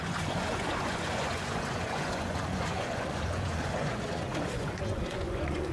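Steady outdoor wind and water noise with a low rumble underneath, and a few light clicks near the end.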